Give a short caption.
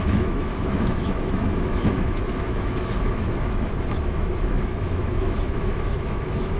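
Riding noise of a bicycle on a paved bike lane.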